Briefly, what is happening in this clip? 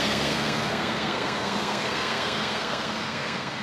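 Street traffic.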